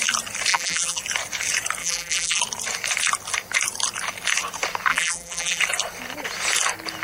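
A person chewing a mouthful of raw green vegetables: a run of crunches, about two a second.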